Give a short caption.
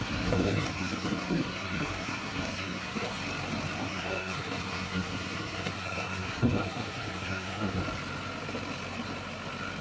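Mahindra Arjun 555 DI tractor's four-cylinder diesel engine running steadily under load as it drives a rotary tiller through wet paddy mud. A few sharp knocks stand out.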